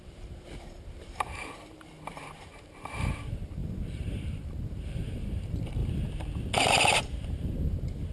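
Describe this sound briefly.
Airsoft gun firing on full auto in short bursts of rapid BB shots.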